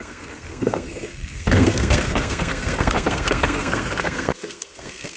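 Mountain bike riding fast over a dirt trail: tyre noise on dirt with rattling clicks from the bike, loudest for about three seconds in the middle, then fading to a faint hiss.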